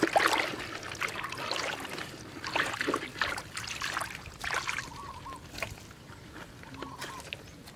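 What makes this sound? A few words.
water splash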